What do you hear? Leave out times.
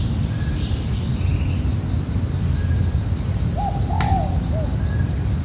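Forest ambience: a steady, high, pulsing insect trill throughout.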